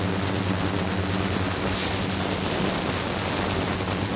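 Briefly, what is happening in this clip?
Ultrasonic cleaning bath running with a glass vessel of powder suspension immersed, the water cavitating: a steady hiss with a low hum and a thin high whine.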